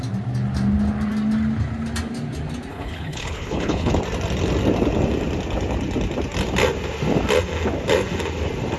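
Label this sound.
race car engine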